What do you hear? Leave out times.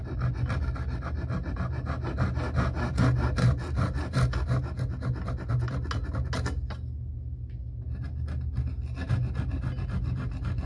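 Japanese double-edged pull saw (Hachiemon ryoba) cutting a glued-in patch of wooden matchsticks flush with the wood in quick rasping strokes. It comes in two long spells of sawing with a short break between.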